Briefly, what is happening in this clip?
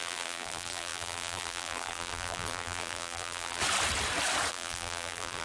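Water rushing and splashing along a sailing yacht's hull under sail at about five and a half knots, with wind buffeting the microphone.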